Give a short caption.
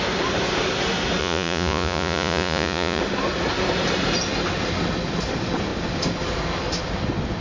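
GE ES44DC diesel locomotives, running as distributed power at the rear of a double-stack container freight train, pass close by with their engines running over steady rolling wheel-on-rail noise.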